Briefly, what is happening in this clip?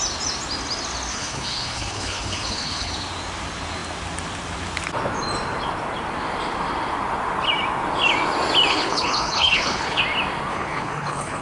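Steady rushing of a river, with scattered short bird chirps.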